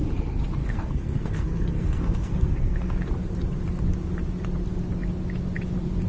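A cat lapping milk from a shallow dish: faint, irregular small wet clicks of the tongue. A low steady hum sets in about one and a half seconds in.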